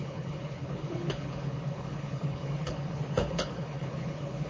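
A steady low hum with a few sharp clicks of a spatula against the pan as barnyard millet is stir-roasted in ghee.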